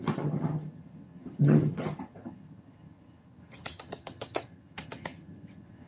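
A Lykoi kitten playing with a rubber flip-flop on a hardwood floor: two soft scuffing rushes in the first two seconds, then a quick run of sharp clicks and taps about four to five seconds in as it paws and pushes the sandal across the boards.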